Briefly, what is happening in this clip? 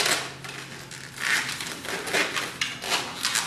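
A long latex modelling balloon being twisted and squeezed by hand, its rubber surfaces rubbing together in a run of irregular squeaky rasps.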